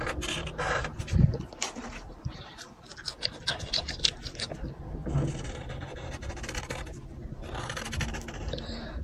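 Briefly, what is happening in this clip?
Black Sharpie marker drawing on paper: faint, scratchy pen strokes in short bursts, with a few soft knocks.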